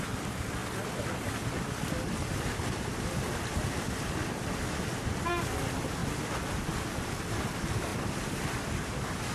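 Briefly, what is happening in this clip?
Wind buffeting the microphone over the steady rush of sea water past a moving sailing boat's hull.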